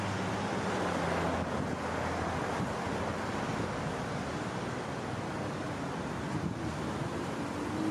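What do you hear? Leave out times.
Steady road traffic noise.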